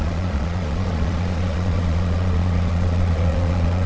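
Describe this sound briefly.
Heavy diesel engine of earthmoving machinery running steadily.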